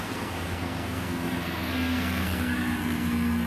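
Road traffic: cars passing on a multi-lane avenue, their engine and tyre noise swelling to a peak about three seconds in and then easing.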